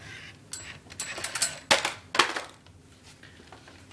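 Plastic clattering and knocking from a Spygear ATV tracked toy vehicle handled roughly in a durability test, a quick run of clicks with two sharp knocks about two seconds in.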